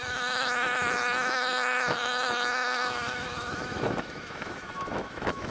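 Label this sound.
small engine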